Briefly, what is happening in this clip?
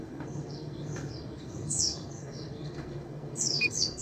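Caged pleci (white-eye) singing in bursts of rapid high twittering.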